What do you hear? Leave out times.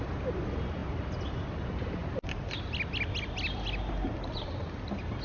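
Small birds chirping.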